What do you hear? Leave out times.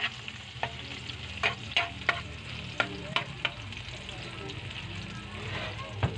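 Garlic and chopped onions sizzling in a steel frying pan while a spatula stirs them, with frequent sharp clicks and scrapes of the utensil on the pan.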